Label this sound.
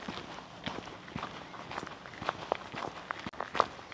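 footsteps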